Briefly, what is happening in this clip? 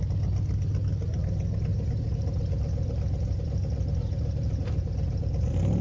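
AC Cobra replica's V8 engine running under way.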